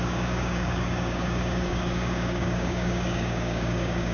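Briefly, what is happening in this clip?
Kubota M6040SU tractor's diesel engine running steadily under load as it works through paddy mud.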